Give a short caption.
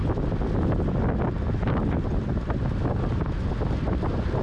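Heavy, steady wind rush on the microphone of a camera riding on a track bike at race speed.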